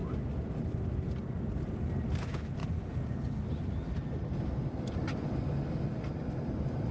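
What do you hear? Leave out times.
Cabin noise of a CRJ700 regional jet landing: a steady, loud low rumble of engines, airflow and wheels, with a few sharp knocks.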